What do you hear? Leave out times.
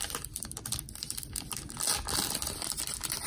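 Foil trading-card pack wrapper being torn open and crinkled by hand: a dense run of crackles and rips.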